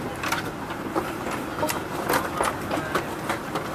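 Airliner cabin at the gate: scattered light clicks and knocks from people moving and handling things, the loudest about two and a half seconds in, over a low steady background noise.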